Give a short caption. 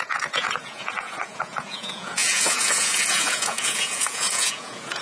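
A tool scraping and digging through gravelly soil, in runs of rapid scratchy clicks separated by short pauses.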